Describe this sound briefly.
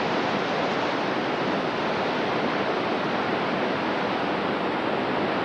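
Whitewater rapids rushing steadily: a continuous, even hiss of churning water.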